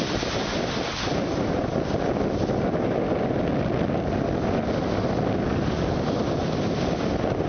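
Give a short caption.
Small ocean waves breaking and washing up a sandy beach, largely covered by steady, loud wind buffeting on the microphone.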